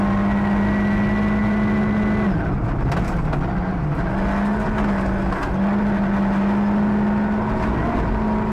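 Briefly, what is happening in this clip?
Rally car's engine heard from inside the cockpit, driven hard on a gravel stage over steady tyre and gravel noise.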